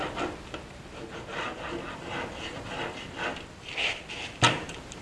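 A pen drawing repeated short scratchy strokes on a cardboard panel template, marking out a cut line, with one sharp knock near the end.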